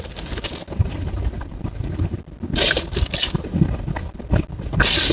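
Mostly near silence, broken by a few faint, brief rustles of granular slow-release fertilizer being scooped from a plastic bucket and scattered onto soil. The rustles come about half a second in, twice around two and a half seconds in (the second the loudest), and near the end.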